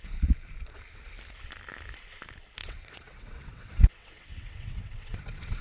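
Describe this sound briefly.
A rider sliding down a fiberglass water slide.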